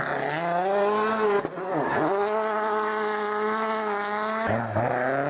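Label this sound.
rally car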